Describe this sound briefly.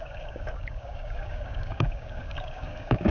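Muffled rushing of flowing stream water heard by a GoPro underwater in its waterproof housing, broken by many sharp clicks and knocks as the housing is bumped and moved.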